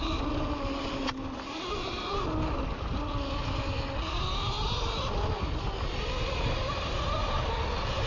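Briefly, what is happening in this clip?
Electric motocross bike (Cake Kalk OR) ridden hard on a dirt trail. The electric motor's whine climbs and falls in pitch as the throttle is worked, over a steady rush of wind and tyre noise, with knocks and rattles from the bumps.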